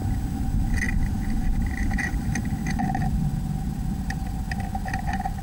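Blue tit moving about inside a wooden nest box: scattered scratches and taps on the wood, loudest about one, two and three seconds in and again around five seconds, over a steady low rumble and a faint steady tone.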